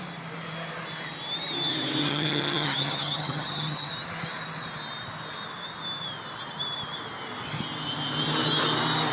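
MultiWii quadcopter's electric motors and propellers buzzing in flight, with a high whine that wavers in pitch. It grows louder twice, about two and a half seconds in and again near the end, as the copter comes close.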